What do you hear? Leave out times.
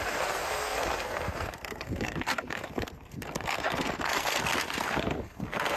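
Shelled corn pouring from a bag into a deer feeder's hopper: a steady rattling hiss of kernels.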